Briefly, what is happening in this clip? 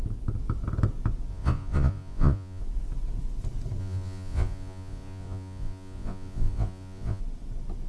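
Seal-carving knife cutting into a small stone seal held in a carving vise.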